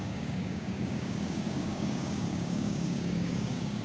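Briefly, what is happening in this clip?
Street traffic: motor scooters and cars driving past close by in a steady stream of engine and tyre noise.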